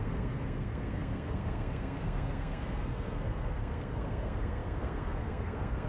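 Steady low noise of an aerial tramway cabin travelling along its cables, heard from inside the cabin.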